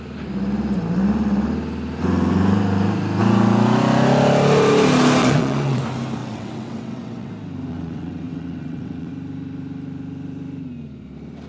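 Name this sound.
tractor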